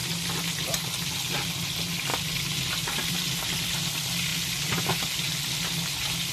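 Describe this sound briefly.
Milkfish intestines and fish pieces frying in hot oil in a metal wok: a steady sizzle with scattered pops, and a metal spatula stirring through the oil. A steady low hum runs underneath.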